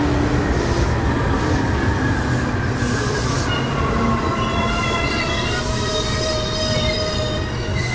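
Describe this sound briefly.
JR Kyushu 811 series electric train running in alongside the platform.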